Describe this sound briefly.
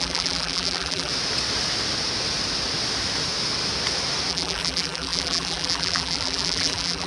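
Steady rush of water from a mountain waterfall, with a steady high hiss on top.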